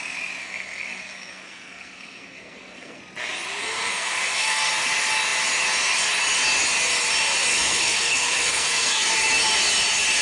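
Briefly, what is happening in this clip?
Angle grinder grinding on the weld of a 6-inch schedule 80 steel pipe in two long runs.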